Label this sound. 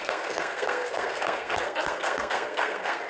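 audience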